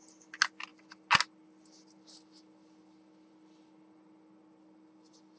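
Dry paper tissue crinkling and rustling as it is rubbed across the lips: a few sharp crackles in the first second and a half, then softer rustles. A faint steady electrical hum runs underneath.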